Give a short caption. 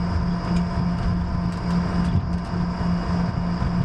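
Jet airliner cabin noise while taxiing: a steady engine hum with a constant low drone and fainter steady higher whines, heard from inside the cabin.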